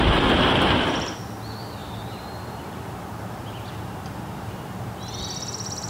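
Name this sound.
rain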